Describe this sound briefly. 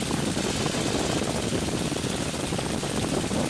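De Havilland Tiger Moth biplane in flight: its engine and propeller running steadily, with wind rushing past the open cockpit.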